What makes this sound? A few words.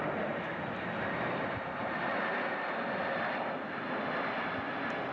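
jet airliner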